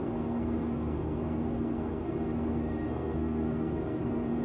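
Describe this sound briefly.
Boeing 737-800 cabin noise during the climb after takeoff: the CFM56-7B jet engines drone steadily at climb power behind a constant airflow rush.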